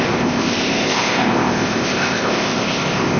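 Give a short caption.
QPW40 gas-cylinder shot blasting machine running: a loud, steady mechanical noise with a constant hum.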